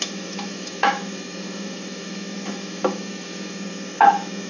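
Wooden spatula knocking against the side of a pressure cooker while cumin seeds are stirred in hot oil: a few light, spaced knocks, the loudest near the end.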